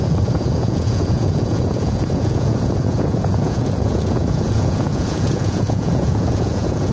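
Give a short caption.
Steady wind rush on the microphone and running noise of a vehicle moving along a road.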